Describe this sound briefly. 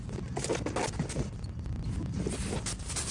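Plastic bag crinkling and rustling as it is handled, with scattered light clicks and knocks.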